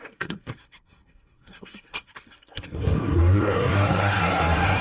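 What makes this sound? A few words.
metal lathe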